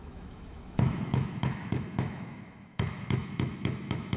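Soft-faced mallet tapping a 5 mm insert into a hole in a plywood panel: a quick run of about five taps about half a second in, then after a short pause another run of about six, some four taps a second.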